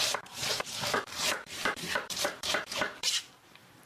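A large kitchen knife chopping through a peeled pineapple and striking a wooden cutting board, about three cuts a second, stopping about three and a half seconds in.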